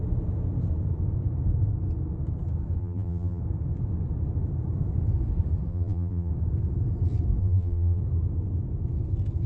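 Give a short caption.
Steady low rumble of engine and road noise inside a car's cabin as it drives along a winding road.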